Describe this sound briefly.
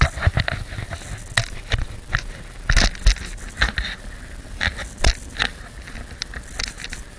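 Handling noise on an action camera: a series of sharp knocks and scrapes as it is moved about on its mount, with a low wind rumble underneath.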